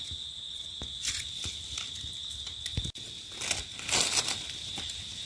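Dry leaf litter rustling and crackling, with a few sharp snaps, as hands and a knife cut wild bolete mushrooms at the stem base; the loudest rustle comes about four seconds in. A steady high insect drone runs underneath.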